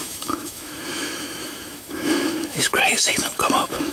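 A man whispering a few words about two seconds in, after a quiet pause.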